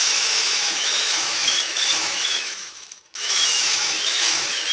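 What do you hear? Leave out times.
Chain mortiser cutting into a wooden timber, its chain chewing out chips for a brace mortise.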